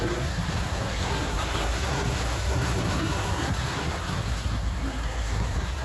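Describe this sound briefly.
Water rushing and splashing along the hull of a moving boat, with wind buffeting the microphone in a steady rumble. A few faint, short wavering tones come and go over it.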